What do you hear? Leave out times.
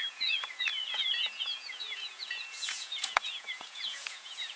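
Baby chicks peeping: many quick, high chirps tumbling over one another, with a few soft clicks.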